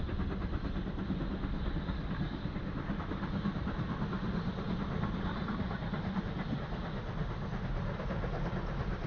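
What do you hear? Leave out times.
BR Standard Class 2 2-6-0 steam locomotive 78022 passing with its train of coaches.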